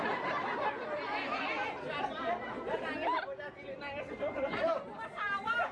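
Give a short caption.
Several people talking over one another in lively banter, with crowd chatter around them.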